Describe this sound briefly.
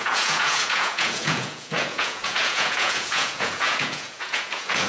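Six-week-old Gordon Setter puppies scrambling and wrestling on a sheet over paper floor covering: an irregular run of rustling, scuffling and claw scratches.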